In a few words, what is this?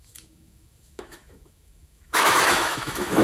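slime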